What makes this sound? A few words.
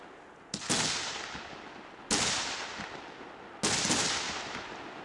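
fireworks cake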